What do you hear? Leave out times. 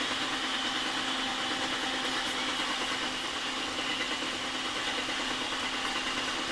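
JR East 701 series 5500 subseries electric train running at a steady pace.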